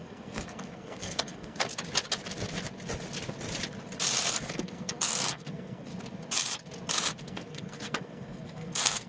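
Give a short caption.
Electric arc welder tacking a steel trailer frame.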